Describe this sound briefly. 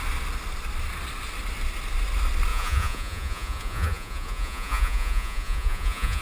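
Wind rumbling on an action camera's microphone while skiing downhill.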